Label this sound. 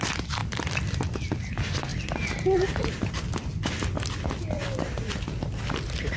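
footsteps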